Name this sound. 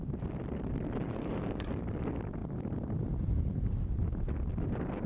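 softball bat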